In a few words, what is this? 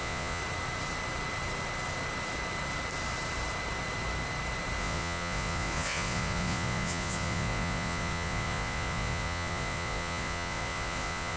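recording hiss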